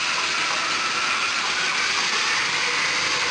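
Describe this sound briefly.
Lego 9V train running on plastic track: a steady mechanical rattle of wheels and gears, with a faint motor whine that slowly rises and falls in pitch.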